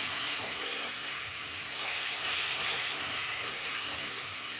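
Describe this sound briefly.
Spice paste frying in hot oil in an aluminium kadai, sizzling steadily as it is stirred with a metal spatula.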